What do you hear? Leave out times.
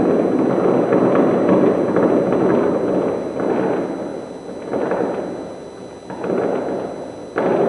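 Fireworks heard from over a kilometre away.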